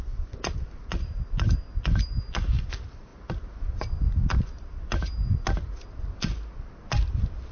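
Hatchet chopping into a wooden pole: about a dozen sharp strokes at roughly two a second, in two runs with a short pause around three and a half seconds in.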